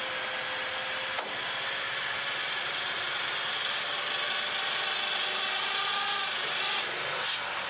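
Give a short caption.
Old dump truck running with its hoist raising a loaded bed, under a heavy hiss, with a faint whine that rises slowly in pitch.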